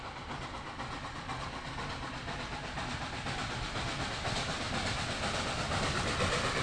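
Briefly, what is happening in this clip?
Hunslet Austerity 0-6-0 saddle-tank steam locomotive hauling a train of carriages toward the listener, its sound growing steadily louder as it approaches.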